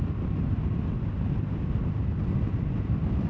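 BMW R1200GS boxer-twin motorcycle under way at road speed: a steady low rumble of engine and wind rush on the microphone.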